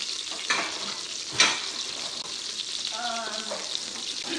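Butter sizzling as it melts in an Instant Pot's stainless steel inner pot: a steady crackling hiss. Two sharp knocks cut in, about a half and one and a half seconds in, the second the loudest.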